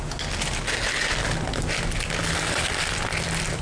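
Lens paper crinkling and rustling in the hands as it is handled and rubbed over a glass microscope slide to wipe off immersion oil, a faint scatter of small crackles.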